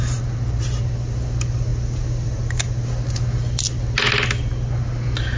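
Two small plastic dice tossed from the hand onto a paper sheet on a table: a short, loud clatter about four seconds in, after a few faint clicks.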